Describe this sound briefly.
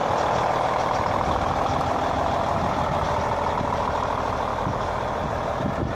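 Cummins N14 inline-six diesel in a 1998 Kenworth C500 bed truck running steadily just after its first start, sounding real strong.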